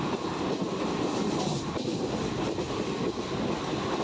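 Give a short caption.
Circar Express passenger coach running at full speed: a steady rumble and rush of wheels on rails with the clack of rail joints.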